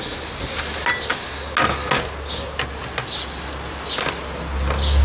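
A tray holding scissors and small tackle being moved and set down on a wooden table: a few sharp knocks and clatters, the loudest about two seconds in. A low rumble runs underneath and swells near the end.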